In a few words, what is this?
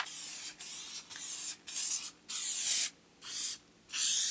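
spray can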